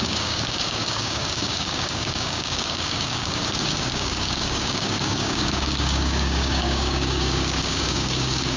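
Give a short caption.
Heavy rain pouring steadily onto a paved street.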